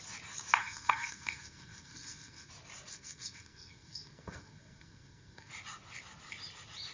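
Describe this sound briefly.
Light green crayon rubbed back and forth on paper in quick, faint scratchy strokes, colouring in an area.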